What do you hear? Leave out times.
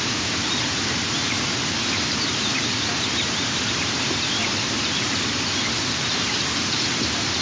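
Steady rushing noise at an outdoor nest-cam microphone, with scattered short high bird chirps and a few faint clicks.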